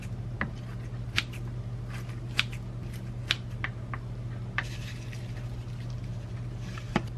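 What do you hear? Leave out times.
Kitchen food-prep sounds.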